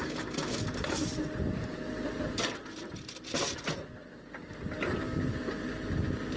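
Steel rebar clanking and scraping over gravel as a JCB 3CX backhoe loader's bucket pushes the bundles apart, with the machine's engine and hydraulics running underneath. Sharp metallic clatters come in clusters, the loudest about one, two and a half and three and a half seconds in.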